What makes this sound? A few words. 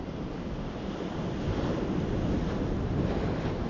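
ocean waves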